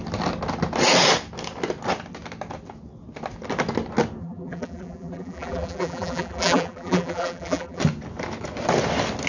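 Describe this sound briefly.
Cardboard box and clear plastic blister tray of board-game miniatures being handled: irregular scraping, rustling and crinkling of the packaging.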